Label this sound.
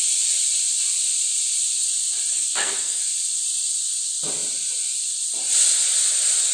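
sizzling pan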